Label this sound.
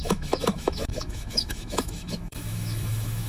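bird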